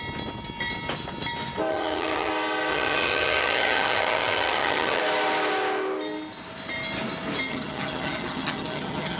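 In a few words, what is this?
freight train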